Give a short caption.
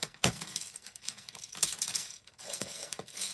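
Pile of white disposable plastic spoons being stepped on and crushed underfoot.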